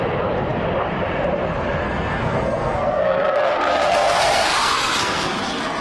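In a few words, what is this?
jet aircraft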